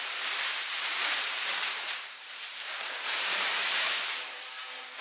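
Thin plastic masking sheet rustling and crackling as it is handled over a car body shell, swelling and easing unevenly.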